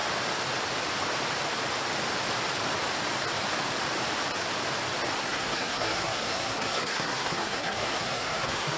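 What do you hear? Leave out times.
Waterfall cascading down a series of rock steps: a steady, unchanging rush of falling water.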